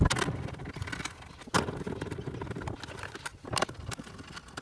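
Hand ratchet with a deep 8 mm socket undoing a tail-light mounting nut, giving scattered, irregular sharp clicks.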